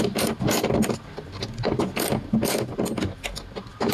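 A 12 mm box wrench turning a bolt out of a car's bonnet hinge bracket: irregular metal clicks and clinks, several a second.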